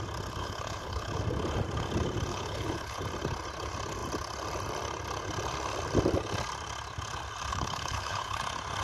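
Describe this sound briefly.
Swaraj 855 and 963 tractors' diesel engines running under load as they pull disc ploughs through the soil, growing steadily louder as they draw close and ending in a strong low hum.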